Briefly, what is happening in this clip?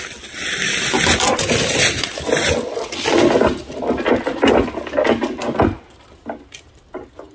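Rustling, scraping and knocking from handling a long telescopic collecting pole, in two long stretches of irregular clatter with a quiet gap between.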